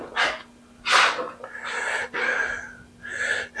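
A series of faint breaths, soft puffs about a second apart.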